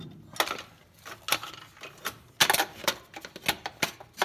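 Irregular clicks and light knocks of a work light being handled and set in place, starting with a dull thump and bunching up a little past halfway.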